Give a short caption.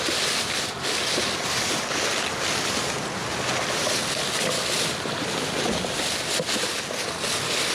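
Plastic trash bags rustling and crinkling as gloved hands pull open and dig through a clear bag of flattened cardboard, with many small crackles and scrapes.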